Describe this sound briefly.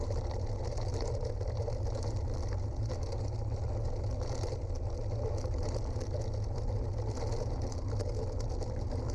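Steady rumble of a vehicle rolling down a rough gravel track at about 25 km/h, with heavy wind buffeting on the action-camera microphone and a constant patter of small clicks from the stones.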